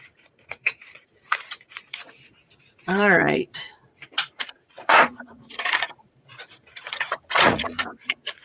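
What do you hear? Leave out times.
A handheld paper circle punch being worked along a sheet of patterned cardstock, giving sharp clicks and clacks between paper rustling.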